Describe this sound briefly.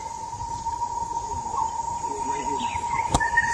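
Animal calls.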